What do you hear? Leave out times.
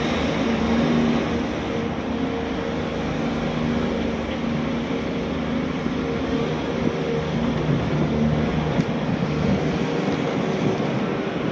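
Diesel engine of a Caterpillar excavator running steadily.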